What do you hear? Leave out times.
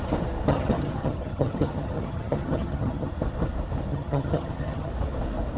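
Moving passenger train running along the track: a steady low rumble with a rapid, irregular clickety-clack of wheels on the rails, heard from on board.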